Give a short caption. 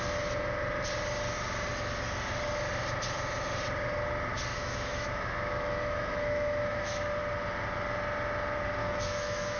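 Gravity-feed automotive paint spray gun spraying paint: a steady hiss of air and atomised paint with a steady whistle in it. The highest part of the hiss drops out briefly several times.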